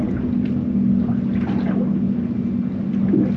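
Small fishing boat's engine idling with a steady hum, with water splashing lightly against the hull.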